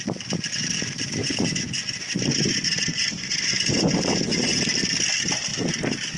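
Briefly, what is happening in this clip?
A bicycle being ridden along a sandy path: the tyres on the path and the bike's parts rattling in uneven bursts, over a steady high hiss.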